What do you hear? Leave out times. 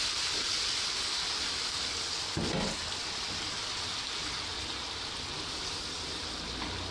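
Chopped red and yellow bell peppers and onion sizzling in a frying pan.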